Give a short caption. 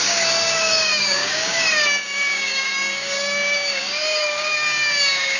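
About ten sharp knocks of a wooden mallet on wooden frame joints.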